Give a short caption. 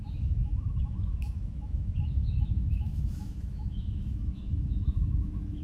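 Outdoor ambience: birds chirping over a constant low rumble.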